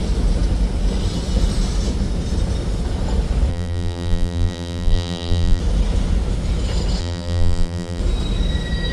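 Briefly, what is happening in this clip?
Freight cars of a Norfolk Southern manifest train rolling past, a steady rumble of steel wheels on rail with scattered clanks.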